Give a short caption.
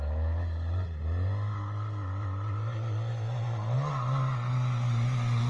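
ATV engine revving, its pitch rising and falling repeatedly as the quad accelerates and slows.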